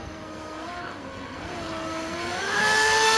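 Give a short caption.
Brushless electric motor of a Delta Force Mini Sniper RC speedboat, a Turnigy 3656 2600kv running on a 3s2p LiPo, whining as the boat runs on the water. The pitch dips and rises with the throttle.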